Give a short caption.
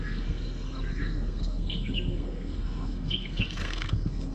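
Birds chirping in short scattered calls over an insect's evenly pulsing high call and a steady low rumble.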